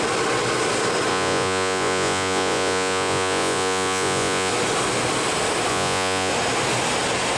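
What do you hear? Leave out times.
Steady, unbroken noise of running machinery: a miniature blown film extrusion line at work among other running plastics-processing equipment.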